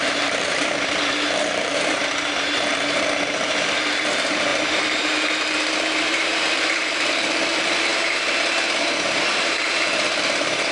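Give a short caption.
Electric hand mixer running steadily, its beaters whisking eggs in a glass bowl.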